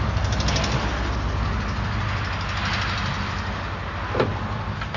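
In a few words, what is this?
power tool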